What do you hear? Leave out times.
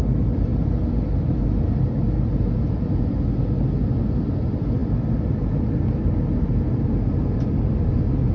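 Airbus A319 cabin noise from a window seat over the wing on descent to landing: a steady deep rumble of jet engines and airflow with a faint steady hum through it.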